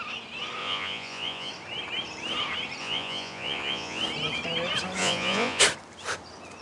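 Birds chirping in quick repeated calls over quiet outdoor ambience, followed by two sharp clicks about five and a half seconds in.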